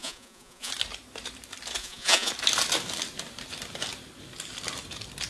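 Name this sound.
card pack wrapper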